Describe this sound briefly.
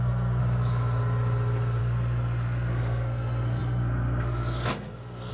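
Tracked hydraulic excavator's diesel engine running steadily.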